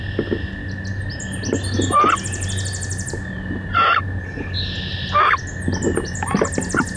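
Two female wood ducks fighting in a wooden nest box: four loud, short calls spaced about every second and a half, with scrapes and knocks against the wood between them. A songbird trills twice in the background.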